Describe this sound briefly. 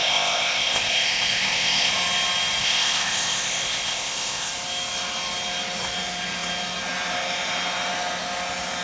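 Handheld leaf blower running with a steady whining motor.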